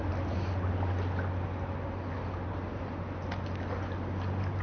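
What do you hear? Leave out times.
Kayak being paddled on calm canal water: small splashes and drips from the paddle, over a steady low hum.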